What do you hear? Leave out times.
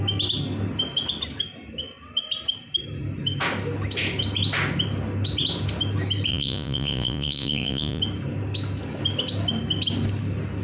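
Small caged finches chirping in short, repeated high calls.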